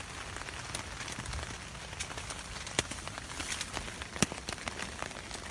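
Rain pattering on a tent's fabric: a steady hiss dotted with many small, irregular ticks.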